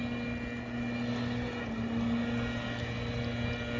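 Gas-powered backpack leaf blower running steadily, a continuous droning engine note held at an even pitch.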